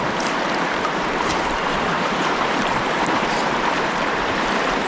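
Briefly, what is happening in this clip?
Steady rush of a swift river current flowing over a rocky bed.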